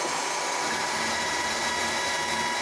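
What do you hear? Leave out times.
Bosch GSB 21-2 RCT corded drill in a drill stand, running and drilling a 5 mm hole through 5 mm steel plate. Its motor note shifts a couple of times.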